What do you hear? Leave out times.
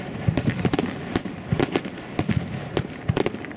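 Fireworks display: a dense, continuous barrage of bangs and crackling from shell bursts.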